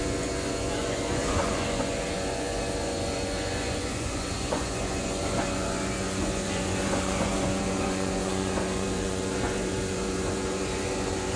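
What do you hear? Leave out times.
Flatbed CNC knife cutting machine running as it cuts blind fabric: a steady mechanical hum carrying several held tones, with scattered light clicks from the moving gantry and cutting head.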